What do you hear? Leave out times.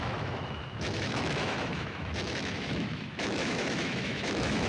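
A dense, continuous rumble of naval gunfire and shell explosions from a shore bombardment, the blasts running together rather than standing apart as separate shots.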